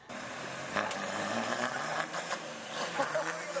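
A vehicle engine running steadily under a wash of noise.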